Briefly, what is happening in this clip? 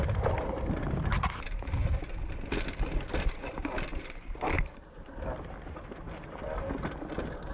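Mountain bike tyres rolling over a dirt trail strewn with dry fallen leaves and twigs, a continuous crackling crunch, under a low rumble on the microphone.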